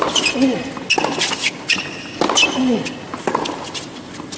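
Tennis rally on a hard court: ball struck with a racquet about once a second, four hits in all. Shoe squeaks on the court come with the hits, and a player grunts with every other shot.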